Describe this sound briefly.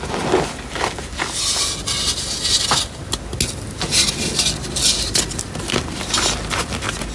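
Dried reformed gym chalk being crushed by hand: a crumbly crunching and powdery crackle, with a sharp snap now and then as pieces break off.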